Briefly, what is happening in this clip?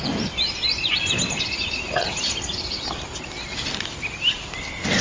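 Small birds chirping and calling continuously in outdoor ambience.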